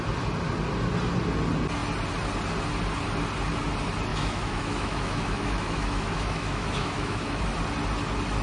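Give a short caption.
Steady machine drone with a low hum and no speech.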